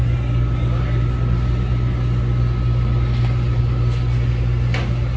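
Steady low mechanical hum with a faint high whine above it, and a single sharp click about four and a half seconds in.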